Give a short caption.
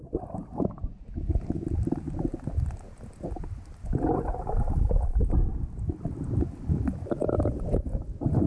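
Muffled underwater noise from a camera held below the surface while snorkeling: water sloshing and gurgling over the camera, with irregular knocks and thumps throughout.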